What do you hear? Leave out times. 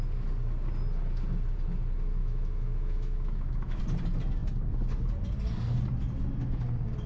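Interior engine sound of a 2004 MAN 12.223 SLF city bus's 6.9-litre turbo diesel while driving, a steady low drone that rises and falls in pitch several times as the bus accelerates and its five-speed automatic gearbox changes gear.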